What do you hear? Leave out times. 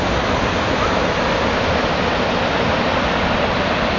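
Rushing water of river rapids, whitewater pouring steadily over rock ledges.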